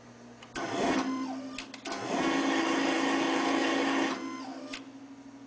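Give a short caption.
Rexa electrohydraulic actuator running its arm up.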